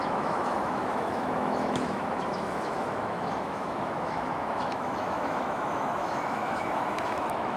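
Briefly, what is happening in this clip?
Steady hum of distant city traffic, with a few faint high ticks or chirps over it.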